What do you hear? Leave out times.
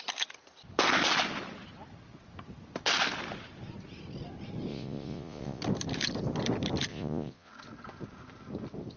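Shotgun shots at flying doves: about eight sharp reports spread irregularly, none in a fast string.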